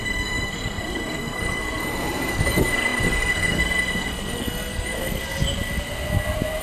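London Overground Class 378 electric train pulling away: its motor whine rises steadily in pitch as it accelerates, over the low rumble and knocks of the wheels on the track, with a steady high whine throughout.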